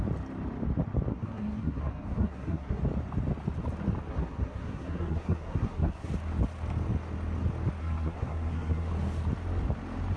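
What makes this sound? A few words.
boat motor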